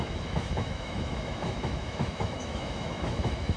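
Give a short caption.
Class 66 diesel locomotive approaching and passing.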